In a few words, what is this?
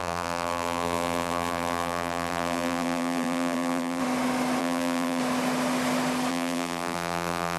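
tractor engine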